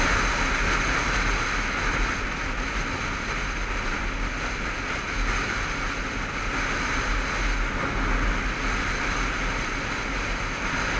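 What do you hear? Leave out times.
Steady wind roar over a helmet-mounted camera while riding a motorcycle at an even cruising speed, with the bike's engine running underneath.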